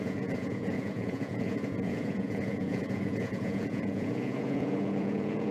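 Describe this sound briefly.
Engine running loudly and steadily.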